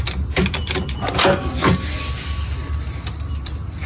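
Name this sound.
cordless ratchet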